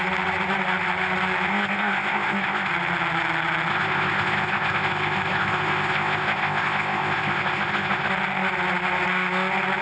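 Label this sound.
drone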